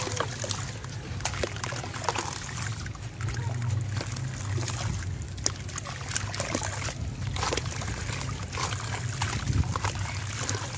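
A crumbly sand-cement and charcoal block being broken apart by hand, with many short crackles as grit and chunks fall into shallow water in a plastic tub. A steady low rumble runs underneath.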